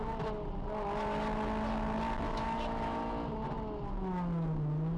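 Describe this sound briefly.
Honda Civic rally car's engine heard from inside the cabin, driven hard on a rally stage: its pitch climbs steadily through each gear and drops sharply at each upshift, several times over, with brief dips and recoveries where the driver lifts or changes down for corners.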